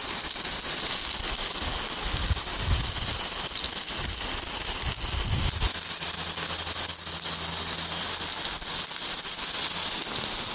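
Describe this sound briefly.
Beef steaks sizzling on a grill grate over hot charcoal: a steady hiss with fine crackles of fat on the heat.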